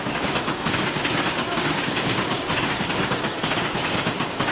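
Metropolitan line A Stock electric train running past, its wheels making a rapid, dense clatter over the rails.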